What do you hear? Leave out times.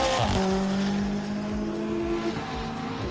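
A car's engine accelerating hard, its pitch climbing.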